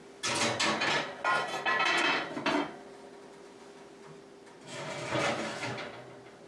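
Stoneware clay baker bases clattering and scraping against the metal oven rack as they are set in the hot oven, a quick run of knocks over about two seconds, then a softer scrape about four and a half seconds in.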